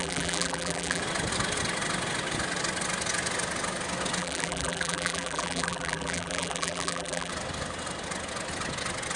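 Diesel-electric locomotive engine running steadily at low throttle as the locomotive creeps slowly forward and comes to a stop.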